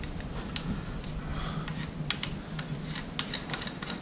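Irregular light clicks and taps of the Panzer AR12 Pro shotgun's gas piston and barrel parts being handled and fitted together by hand, several a second.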